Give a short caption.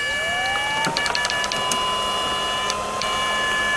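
Electric fishing shocker whining.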